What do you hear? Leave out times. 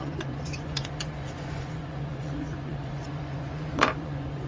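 Scattered metallic clicks and clinks as the steel collet holder and drill bit of a drill bit sharpener jig are handled and adjusted.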